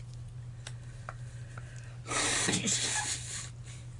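A person blowing their nose hard into a tissue: one loud, rushing blow of about a second and a half, starting about two seconds in.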